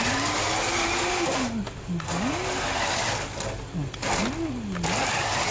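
Electric motor and drivetrain of a toy-grade RC drift car, a Jada Elite RC Mustang, running on a tile floor. The whine rises and falls in pitch several times as the throttle is worked on and off, over a steady rasping hiss.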